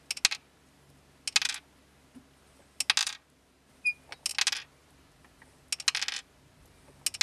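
Jeweller's hand-cranked rolling mill being worked to roll a small gold bar: six short bursts of rapid metallic clicking, about one every one and a half seconds.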